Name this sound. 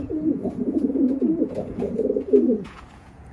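pigeon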